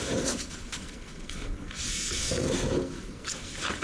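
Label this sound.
snow shovel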